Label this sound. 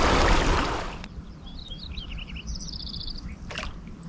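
stream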